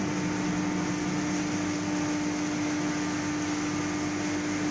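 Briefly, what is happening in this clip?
Straw bale crushing and grinding machine, a rotary tub cutter and hammer mill in one, running steadily as straw is fed in. It makes a loud, constant hum with an even rushing noise over it.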